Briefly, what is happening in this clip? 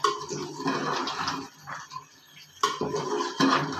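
A slotted metal spoon stirring chicken pieces through thick, wet masala in an aluminium pot, making wet squelching and scraping sounds in bursts.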